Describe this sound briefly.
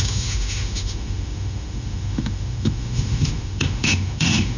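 Handling of a Swiss Army knife and a Victorinox knife sharpener: faint clicks and rubbing.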